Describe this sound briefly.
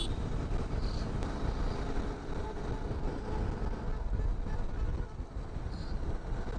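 Steady wind and engine noise of a motorcycle ridden at speed on a highway.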